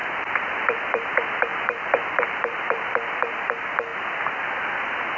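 About a dozen sharp taps at roughly four a second, picked up by an Icom IC-7000's hand microphone and heard through the radio's narrow single-sideband audio over steady hiss, each followed by a brief ring. This is the 'ping' fault in the IC-7000's transmit audio, still there but less bad with compression off.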